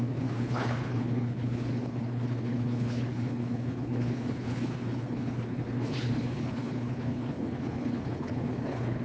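Steady low electrical hum of a supermarket's refrigerated display freezers, with two brief clicks, one about half a second in and one past the middle.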